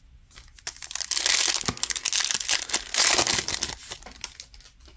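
Foil wrapper of a Donruss football card pack crinkling as it is handled, in two loud stretches about one and three seconds in.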